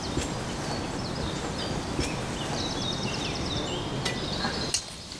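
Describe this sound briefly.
Birds chirping over a steady outdoor background hiss.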